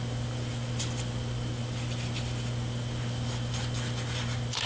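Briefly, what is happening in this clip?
Cardstock being handled and pressed down while gluing.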